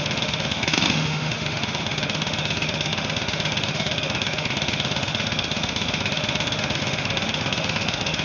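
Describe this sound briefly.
Harley-Davidson Fat Boy's air-cooled V-twin engine starting, catching almost at once and settling into a steady idle, heard at the exhaust's chrome dual mufflers.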